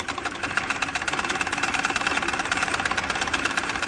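Treadle-driven Singer sewing machine running steadily, its mechanism making a rapid, even clatter as the treadle is worked by foot.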